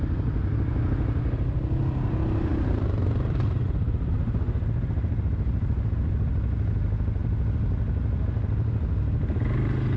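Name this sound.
ATV engine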